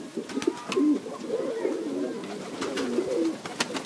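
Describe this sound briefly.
A flock of Macedonian dunek pigeons cooing, with many low coos overlapping continuously.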